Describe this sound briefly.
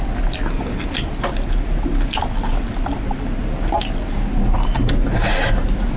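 Close-miked chewing of a mouthful of rice and fish.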